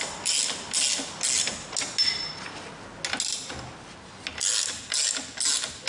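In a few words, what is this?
ratchet wrench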